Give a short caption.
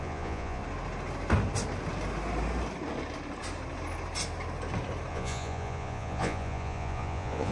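Garbage truck's diesel engine running steadily at low revs.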